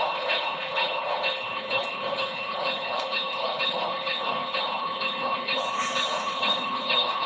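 Sound of an HO scale model steam locomotive: a steady rhythm of exhaust chuffs over a steady tone, with a short hiss of steam about six seconds in.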